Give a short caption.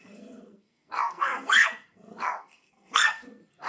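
Yorkshire terriers barking excitedly at a mouse they are chasing: sharp, high yaps in bursts of several quick barks with short pauses between.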